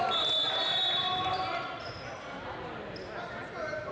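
Gym sound during a basketball game: voices of players and spectators echoing in a large hall, with a basketball bouncing. A thin, steady high tone sounds for about a second near the start, and the noise eases off about halfway through.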